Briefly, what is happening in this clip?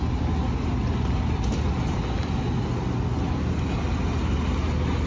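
Steady street traffic noise with a low engine hum.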